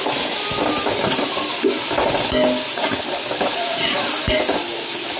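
Sliced onions sizzling as they fry in oil in an aluminium pot, stirred with a metal perforated ladle. Steady hiss with a few sharp clinks and scrapes of the ladle against the pot.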